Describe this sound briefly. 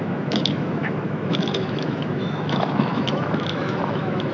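Low background murmur of voices with a few faint scattered clicks, no close speech.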